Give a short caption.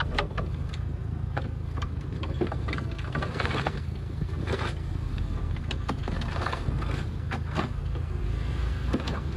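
The diesel engines of a 5-ton dump truck and a small crawler bulldozer run steadily, with irregular clatter as soil and rocks pour off the tipped bed.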